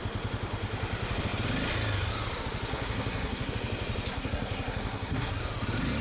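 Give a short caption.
Off-road motorcycle engine running while riding.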